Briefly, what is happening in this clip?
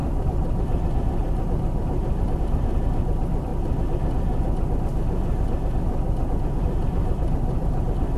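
A city bus's engine running, heard from inside the bus as a steady low rumble.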